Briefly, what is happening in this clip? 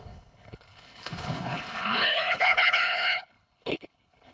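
Water splashing as a person jumps feet-first into a river pool, with a high-pitched shriek over the splash.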